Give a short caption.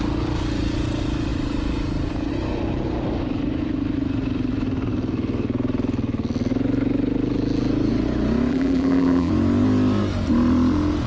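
Dirt bike engine running while riding, its pitch holding steady for long stretches.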